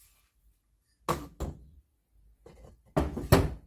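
Knocks and thuds in a workshop: a pair of sharp knocks about a second in, a few softer ones, then a louder pair near the end.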